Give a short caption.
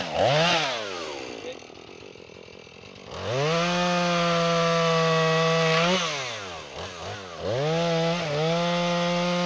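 Gas chainsaw bucking an oak log into blocks.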